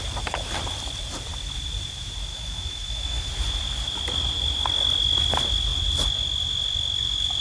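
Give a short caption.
A cricket's steady high-pitched trill at night, with scattered light clicks and taps and a low rumble of wind or handling on the microphone.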